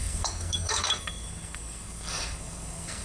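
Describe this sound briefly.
Cordless power tool driving bolts at the front of a V8 engine, running in several short bursts with clicks and clinks of parts and tools between them.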